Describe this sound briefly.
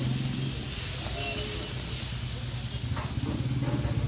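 Peas and diced carrots sizzling on a large flat griddle as a metal spatula stirs them.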